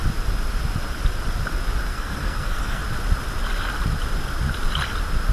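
Small waves lapping and splashing against a kayak's hull, with an irregular low rumble of wind on the microphone and a few faint splashes about two thirds of the way through.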